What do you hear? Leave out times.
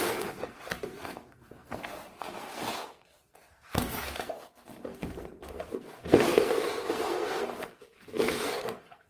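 Dry, finely crumbled soil being scooped with a cut-off plastic bottle and poured into a plastic grow bag.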